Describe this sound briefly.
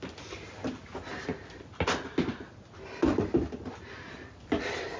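Scattered knocks and thuds of a plastic aerobics step and a kettlebell being handled and set down on a wooden floor, mixed with footsteps. About half a dozen separate knocks.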